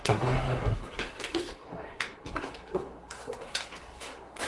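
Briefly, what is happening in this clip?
Irregular footsteps scuffing and knocking on a floor strewn with plaster and wood debris.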